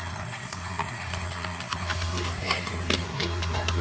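Tennessee Walking Horse's hooves clip-clopping on a paved path in a four-beat rack, heard as a run of sharp clicks.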